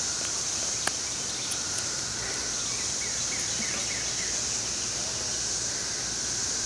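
Woodland ambience: a steady high-pitched insect drone, with a bird calling a quick run of short falling notes a few seconds in.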